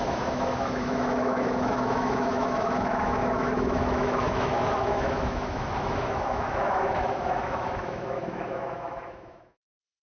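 Steady engine drone, several steady pitches over a low rumble, swelling a little about one and a half seconds in and fading out at the end.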